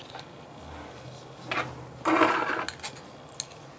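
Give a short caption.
Small sounds of hand sewing.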